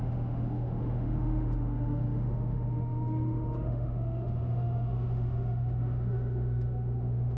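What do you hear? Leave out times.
JR Kyushu 813 series electric train accelerating away from a station.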